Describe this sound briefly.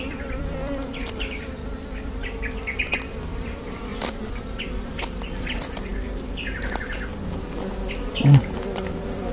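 Wild honeybees buzzing around their opened nest, a steady wavering drone.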